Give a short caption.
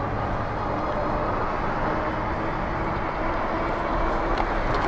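Riding noise of a Lectric XP e-bike: wind rushing over the chest-mounted camera's microphone.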